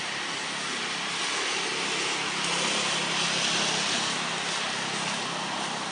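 Steady rushing outdoor background noise with a faint low hum beneath it, swelling about two and a half seconds in and easing off again.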